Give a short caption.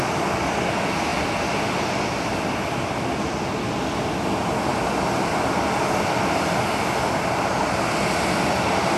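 Steady jet whine and rumble from a parked WestJet Boeing 737-800, level and unchanging.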